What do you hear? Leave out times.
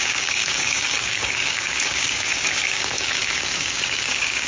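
Chicken breast pieces sizzling steadily in hot oil in a frying pan, with a few light clicks of metal tongs turning them.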